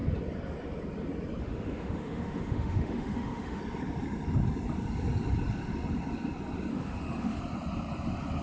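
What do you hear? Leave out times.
Caterpillar 320C excavator's diesel engine running hard under load as the machine, stuck in swamp mud, works its hydraulics to free itself, with a high whine that dips and rises a few times.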